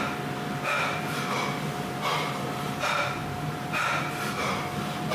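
A man breathing hard from exertion during kettlebell snatches: short, forceful breaths, about one a second, in time with the lifts.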